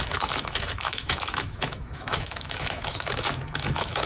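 Tissue paper faintly crinkling and tearing in many short, irregular crackles as the sticker seal on the wrapping is cut open.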